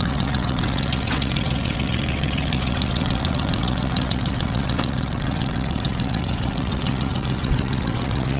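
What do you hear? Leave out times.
Car engine idling steadily, a low, even hum.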